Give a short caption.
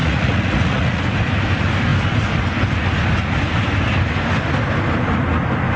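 Double-stack container well cars of a Florida East Coast Railway freight train rolling past: a steady, loud noise of steel wheels running on the rails, heaviest in the low end, with no horn sounding.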